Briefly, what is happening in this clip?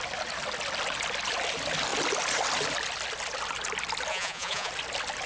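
Running water of a stream, with splashing.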